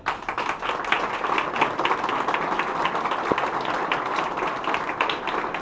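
Audience applauding: many hands clapping at once, a dense, even patter that starts a moment after the beginning and holds steady.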